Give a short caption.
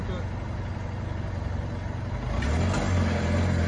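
An SUV's engine running as the vehicle pulls away slowly along a dirt track and climbs away.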